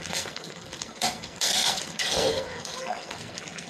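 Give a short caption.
Chicken and softened tomatoes sizzling in an iron karahi while a spatula stirs and scrapes, knocking against the pan off and on.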